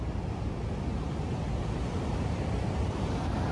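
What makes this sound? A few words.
river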